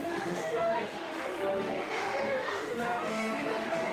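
Many people talking at once, a steady hubbub of overlapping voices with no single clear speaker, echoing in a large gym.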